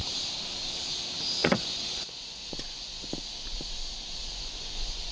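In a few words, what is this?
outdoor ambience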